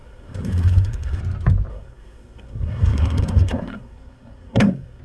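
People moving about a room: low thuds and rustling, with two sharp knocks, one about two seconds in and one near the end.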